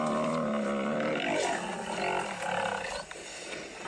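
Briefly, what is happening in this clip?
Lions growling as they feed on a downed African buffalo: an unbroken run of deep growls, with a few long calls that waver up and down in pitch.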